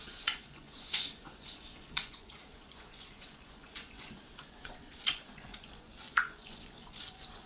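Close-miked mouth sounds of eating with the hands: wet chewing with scattered sharp lip smacks and clicks, about one every second or two.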